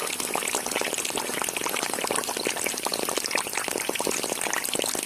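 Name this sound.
water spray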